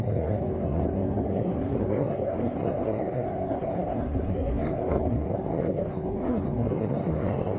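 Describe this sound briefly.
Wind rushing over an action camera's microphone in paraglider flight.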